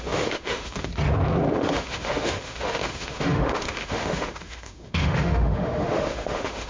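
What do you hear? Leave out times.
Reformed gym chalk being crushed and crumbled by hand in a bowl of chalk powder: dense crunching and crackling with soft powdery crumbling.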